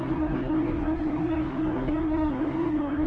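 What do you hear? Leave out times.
Benzer Yankee 50cc moped's single-cylinder four-stroke 139FMB engine running steadily while riding along.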